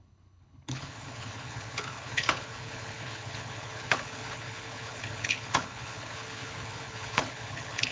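LEGO great ball contraption Archimedes-screw module running, starting about half a second in: a steady hum and plastic rattle from its motor-driven gear train, with about seven sharp clicks of plastic balls knocking through the outlet.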